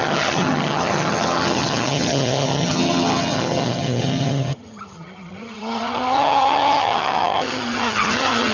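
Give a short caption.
Rally cars driven hard one after another, engines revving high and climbing in pitch with repeated stepped drops at gear changes.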